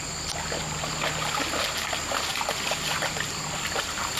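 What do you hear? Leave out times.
A dog wading through shallow creek water.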